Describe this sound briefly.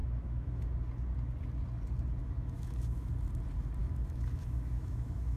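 Beaten egg sizzling in a frying pan.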